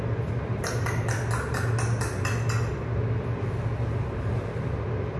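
A quick run of about eight short scratchy rustles at the covered wire bird cage, starting about half a second in and lasting about two seconds, over a steady low hum.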